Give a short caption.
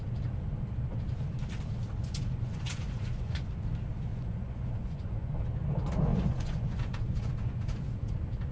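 Train running on the Hakodate Main Line, heard from inside the passenger car: a steady low rumble with scattered clicks and knocks from the wheels and track.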